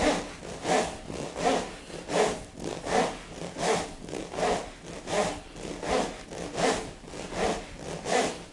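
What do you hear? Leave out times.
Pair of smovey rings swung back and forth.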